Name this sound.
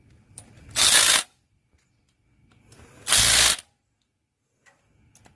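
impact wrench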